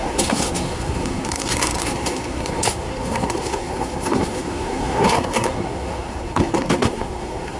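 Gritty potting soil crunching and scraping as it is pressed into a small ceramic pot around a succulent, with metal tweezers clicking against the pot and soil. A quick run of four sharp clicks comes about two-thirds of the way in and is the loudest part, over a low steady hum.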